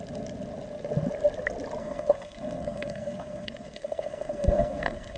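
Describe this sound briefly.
Muffled underwater water noise heard through an action camera's waterproof housing: gurgling and swishing under a steady hum. A few sharp knocks stand out.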